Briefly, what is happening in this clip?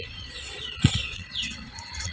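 Small birds chirping: short, falling, high-pitched chirps repeated throughout.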